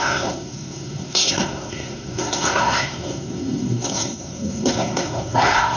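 Stainless steel slotted spatula scraping and clinking against a nonstick frying pan and a steel plate as shallow-fried kababs are lifted out one by one, several sharp strokes over a low sizzle of hot oil.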